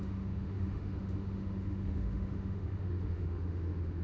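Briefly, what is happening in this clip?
Road noise of a moving car heard from inside the cabin: a steady low rumble of engine and tyres on the highway, with a constant low hum.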